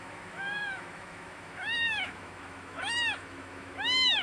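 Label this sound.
kitten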